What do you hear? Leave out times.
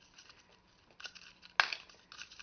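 A metal spatula scrapes and clicks against a plastic jar and cup while scooping out ferric chloride powder.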